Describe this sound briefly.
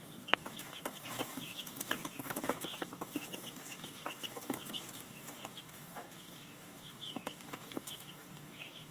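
A flock of two-week-old chicks peeping continuously in short, high cheeps, with scattered clicks and rustles from their feet and beaks in the wood shavings.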